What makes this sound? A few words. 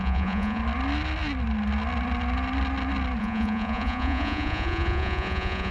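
race car engine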